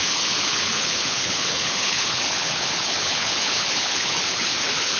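A heavy curtain of falling water splashing down close to the microphone: a loud, steady, hissing rush.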